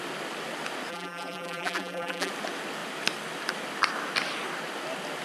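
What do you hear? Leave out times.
Creek water running steadily, with irregular clicks and rattles of gravel and stones being swirled and washed in plastic gold pans.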